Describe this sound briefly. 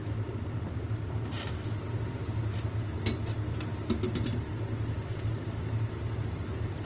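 Steady low hum of a kitchen, with scattered light clicks and clinks as cookware and an oil bottle are handled.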